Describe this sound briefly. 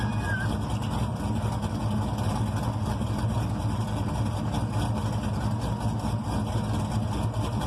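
Chevrolet Camaro Z28's LS1 V8 idling steadily, heard close to its exhaust pipe under the car.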